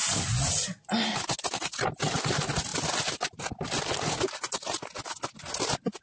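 A knife cutting and tearing the plastic wrapping and net bag off a whole chicken, making irregular crinkly rustles and scratchy clicks. It opens with a louder scraping noise that lasts about a second.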